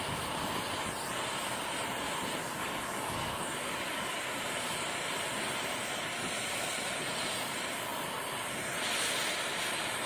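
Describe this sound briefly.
Handheld butane torch burning with a steady hissing flame as it chars small wooden squares black.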